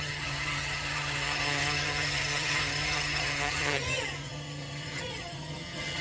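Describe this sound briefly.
Goosky S2 micro RC helicopter hovering, its motor and rotor whining at a steady pitch.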